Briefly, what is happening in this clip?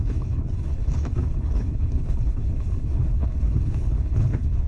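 An off-road vehicle driving along a sandy dirt track: a steady low rumble of engine and tyres.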